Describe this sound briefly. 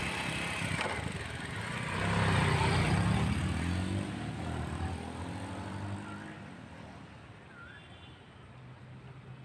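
Bajaj Pulsar single-cylinder motorcycle engines.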